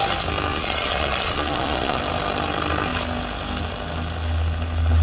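FM inter-station static: steady hiss with a low hum underneath, from a vintage Kenwood KT-5300 stereo tuner played through an amplifier as its dial is turned between stations.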